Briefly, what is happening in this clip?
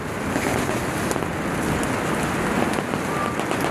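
Nylon hammock fabric and an inflatable camping pillow rustling and crinkling as a person shifts and adjusts the pillow in the hammock: a dense crackle with many sharp ticks.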